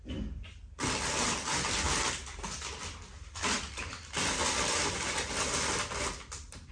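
Rustling and clattering of clothes and belongings being rummaged through in luggage, from about half a second in to past the middle, with a few sharper clicks.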